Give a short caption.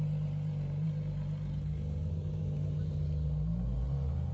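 Ferrari supercar engine running at low revs as the car creeps along the street.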